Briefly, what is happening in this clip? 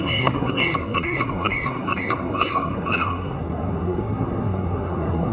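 Birds calling.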